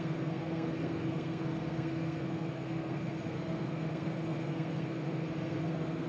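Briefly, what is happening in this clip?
Tractor engine running at a steady speed, a constant even drone with no change in pitch.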